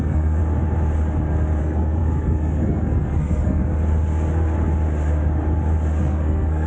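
Outboard motor of an inflatable RIB running steadily at cruising speed, heard from on board with water rushing past the hull.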